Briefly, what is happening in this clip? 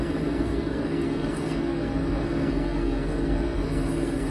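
Small electric motor of a cue lathe switching on and running steadily, spinning a billiard cue with a low, even hum.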